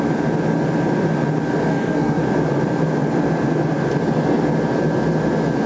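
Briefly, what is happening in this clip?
Turboprop engine and propeller running steadily, heard from inside the aircraft's cabin as it taxis. There is a constant low drone with a steady high whine over it.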